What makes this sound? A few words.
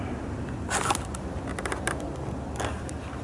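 plastic packaging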